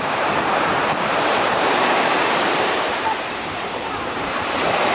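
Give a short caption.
Sea surf breaking and washing up a sandy beach, in two swells.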